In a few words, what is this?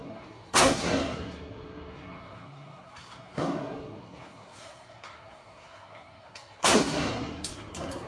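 rifle gunshot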